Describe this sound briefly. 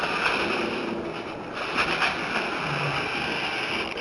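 Whine of a mini RC crawler's tiny geared electric motors (two small servo motors driving a Tamiya 1/32 Mini Monster gearbox), cutting out briefly a few times as the throttle is let off.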